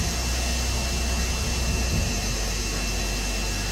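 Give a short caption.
Wet-and-dry vacuum running steadily, its hose held at a radiator valve to suck up the water draining from a central-heating system.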